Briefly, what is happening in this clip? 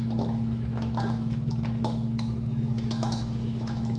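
Hands kneading chopped goat meat in a wet marinade in a stainless steel bowl: irregular squishing with light knocks of meat against the bowl, over a steady low hum.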